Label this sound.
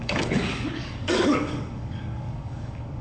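cough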